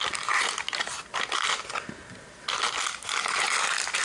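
Clear plastic packaging crinkling and cardboard rubbing as a spring balance in a plastic bag is slid out of a narrow white cardboard box. It comes in several short bursts, then a longer stretch of crinkling near the end.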